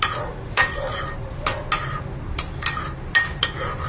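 Metal spoon clinking against a white ceramic bowl while stirring a soy-sauce dipping sauce: about a dozen irregular, sharp clinks, two or three a second, each with a short ring.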